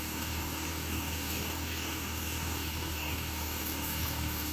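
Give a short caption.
Small motor vehicle's engine running steadily, heard from on board while riding.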